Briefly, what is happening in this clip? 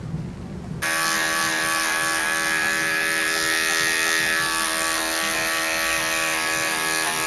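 Electric dog-grooming clippers running with a steady hum as they shave a matted coat off close to the skin.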